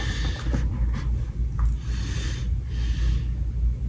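Breathing close to the microphone, a few soft hissing breaths a second or more apart, with rustling and light clicks from the phone box and its cord being handled.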